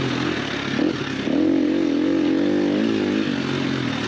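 Enduro motorcycle engine running under load, its pitch rising and falling as the throttle is worked.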